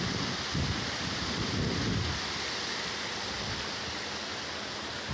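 Floodwater rushing in a loud, steady torrent from a burst pump at a city water-supply station, with irregular low rumbles over it.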